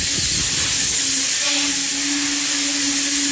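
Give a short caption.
An electric motor running at a steady speed with a constant hum, under a loud hiss of rushing air or spray, as from a workshop vacuum or cleaning machine.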